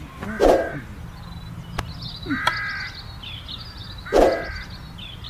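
A crow cawing twice, about three and a half seconds apart, with a softer call between and faint high chirps. Two sharp clicks near the end.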